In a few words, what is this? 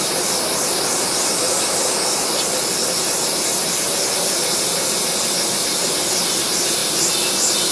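insect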